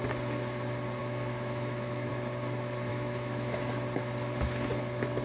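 Steady low electrical hum in a small room, with a few faint clicks from packaging being handled near the end.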